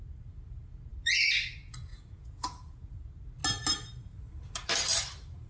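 Kitchen utensil sounds while olive oil is measured from a stainless steel oil pourer into a metal tablespoon over a glass measuring cup. There is a short hiss about a second in, then a few sharp clinks of metal against glass, loudest as a quick pair near the middle, and a brief rush of noise near the end.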